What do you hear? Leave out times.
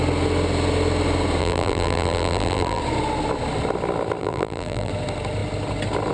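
BMW R1200GS boxer-twin engine running as the motorcycle rides along.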